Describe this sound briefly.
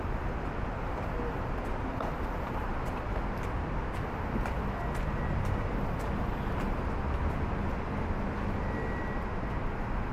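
Steady hum of city road traffic.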